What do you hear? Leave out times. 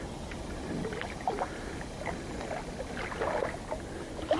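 Kayak paddle strokes in slow creek water.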